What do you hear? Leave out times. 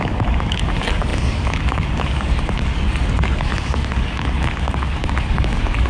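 Steady rain falling on water: an even hiss with irregular sharp ticks of single drops.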